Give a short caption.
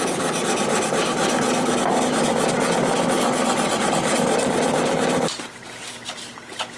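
Steel plane iron rubbed back and forth on wet, fine-grit wet-or-dry sandpaper on glass, a steady scraping rasp while the bevel is honed to raise a burr.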